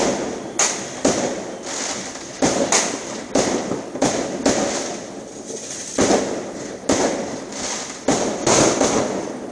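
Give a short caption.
Fireworks going off.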